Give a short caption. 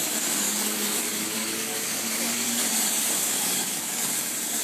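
Traffic on a wet city road: auto-rickshaw, bus and car engines running as they pass, over a steady hiss.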